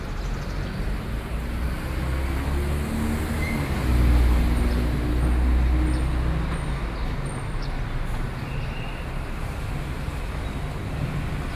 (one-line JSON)
{"title": "東港陸橋, Yilan City - Railroad crossing", "date": "2014-07-05 10:08:00", "description": "in the Railroad crossing, Traffic Sound, Hot weather, Traveling by train\nSony PCM D50+ Soundman OKM II", "latitude": "24.76", "longitude": "121.76", "altitude": "12", "timezone": "Asia/Taipei"}